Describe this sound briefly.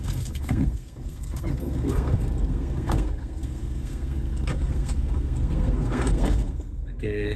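A car's engine idling, heard as a steady low rumble inside the cabin, with scattered clicks, knocks and rattles as a child climbs out of the car.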